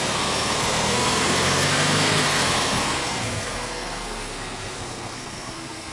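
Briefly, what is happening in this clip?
Subaru Impreza WRX STi's turbocharged flat-four boxer engine starting up and settling into a steady idle.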